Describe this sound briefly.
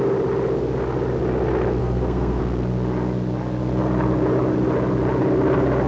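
Twin radial engines of a PBY Catalina flying boat running steadily in flight, an even propeller drone.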